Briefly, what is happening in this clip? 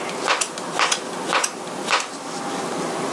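Kitchen knife slicing white elf mushrooms thin on a cutting board.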